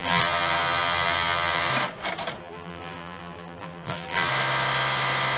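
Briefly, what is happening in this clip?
Juki computer-controlled buttonhole machine running three sewing cycles.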